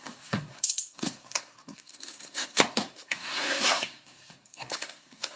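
Packing tape on a corrugated cardboard box being slit open with a small blade, a run of short scrapes and clicks, then the flaps pulled apart with a longer tearing, rasping sound about three and a half seconds in.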